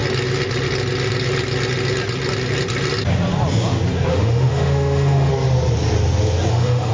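A motor vehicle engine running steadily. After an abrupt change just before the middle, engine sound rises and falls slowly in pitch, with voices in the background.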